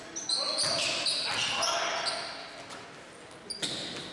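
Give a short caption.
A basketball bouncing on a hardwood gym floor during play, echoing in a large hall, with players' voices calling out on the court.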